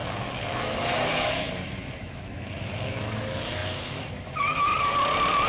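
A car engine revving as a Ford Mustang pulls away, its pitch rising and falling. About four and a half seconds in, a loud, steady high-pitched squeal starts and holds.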